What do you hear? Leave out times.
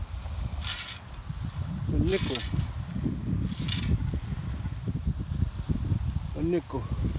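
Metal beach sand scoop digging into sand.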